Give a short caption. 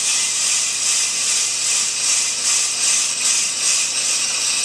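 Ammco brake lathe taking a fast cut across a spinning hubless brake rotor.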